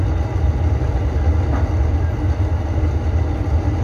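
Window-type air conditioner running, its compressor giving a steady low hum with vibration.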